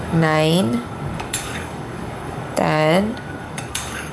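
A metal spoon clinking against a mug and a glass bowl as evaporated milk is scooped and poured in spoonfuls. A voice counts the spoonfuls aloud, one short number about every two and a half seconds, twice here.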